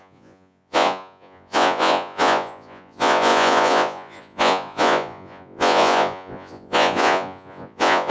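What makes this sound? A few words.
pistol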